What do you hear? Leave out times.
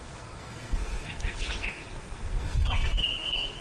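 Wild birds chirping.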